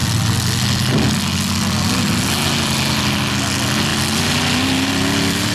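Several demolition derby cars' engines running, one revving repeatedly, its pitch climbing and falling over the last few seconds.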